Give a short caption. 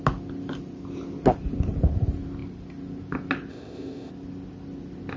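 A metal spoon knocking and scraping in a plastic pot of thick rice pudding: scattered soft taps and clicks.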